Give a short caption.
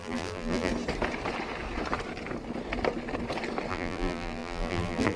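Lapierre Zesty full-suspension mountain bike clattering down a rocky trail: tyres crunching over gravel and stone while the frame and chain rattle. Irregular sharp knocks from rock impacts run throughout.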